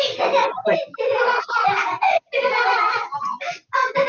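Speech only: voices talking over a video call, not made out as words.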